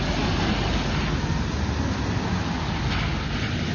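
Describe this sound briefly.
City street traffic: vehicles passing close by. The loudest pass.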